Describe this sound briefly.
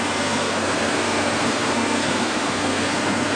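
Volvo crawler excavator's diesel engine running steadily under load as the machine digs and moves on its tracks, with occasional clanks from the undercarriage.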